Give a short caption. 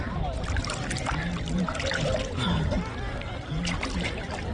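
Small waves of shallow sea water lapping and splashing around a person standing in the water, with short sharp splashes throughout. Indistinct voices of other people can be heard behind it.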